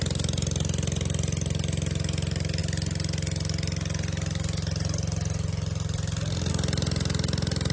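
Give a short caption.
An engine running steadily at a low, even pitch.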